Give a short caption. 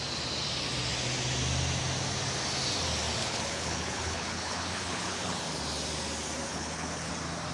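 Street traffic.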